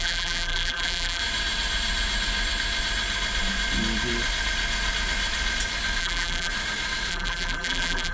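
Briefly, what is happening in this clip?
Power drill running at a steady speed, spinning a Line-Off line stripper that winds fishing line off a reel: a steady high whine over a low rumble.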